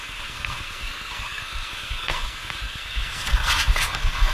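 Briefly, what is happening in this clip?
Mountain creek rushing over rocks, under low rumbling and scattered knocks from a body-worn camera being jostled while its wearer climbs down the boulders.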